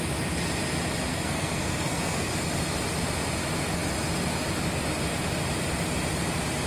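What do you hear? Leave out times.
Several Union Pacific diesel-electric freight locomotives idling together, a loud, steady engine noise that does not change.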